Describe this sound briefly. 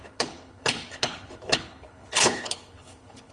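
Brushed-motor cordless 3/8-inch electric ratchet spinning snowmobile bumper bolts out.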